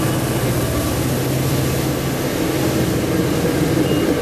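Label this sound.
train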